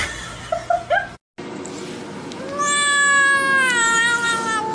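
A cat's long, drawn-out meow that starts about two and a half seconds in and slowly falls in pitch as it is held. Before it, about a second in, come a couple of short knocks and squeaks.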